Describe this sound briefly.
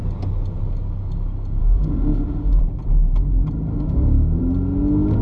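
Swapped-in Toyota 2GR-FE 3.5-litre V6 in a mid-engined Toyota MR2, heard from inside the cabin: its pitch falls as the car slows almost to a stop, and it runs as a low rumble for a while.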